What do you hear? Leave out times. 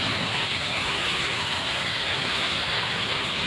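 Heavy downpour: rain drumming on a tarpaulin overhead, with runoff streaming off its edge, a loud steady hiss.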